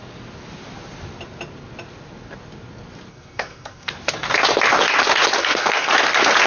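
Audience applauding: a couple of single claps about three and a half seconds in, then many hands clapping together, loud, through the rest.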